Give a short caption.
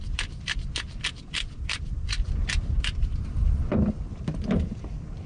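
Pepper grinder being twisted.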